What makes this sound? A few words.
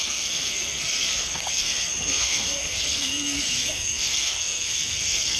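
insects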